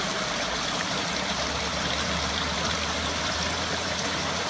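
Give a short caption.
A small rocky brook running over stones and little cascades: a steady rush of water.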